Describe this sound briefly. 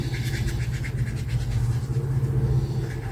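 Paintbrush working watercolour paint, faint scratchy strokes over a steady low hum.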